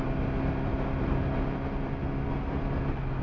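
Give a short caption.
BMW S1000RR sport bike's inline-four engine running under way, over steady wind rush.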